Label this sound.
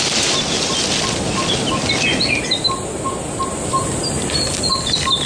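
birds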